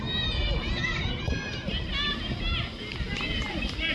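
High-pitched shouts and calls from players and spectators on a soccer field, overlapping throughout. A single sharp thump about one and a half seconds in, a ball being kicked.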